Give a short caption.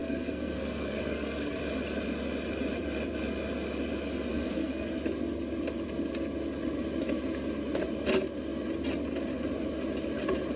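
Excavator's diesel engine running low and steady.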